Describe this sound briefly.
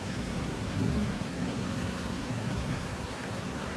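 Steady rain falling during a thunderstorm.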